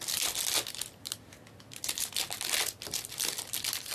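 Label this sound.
card pack wrapper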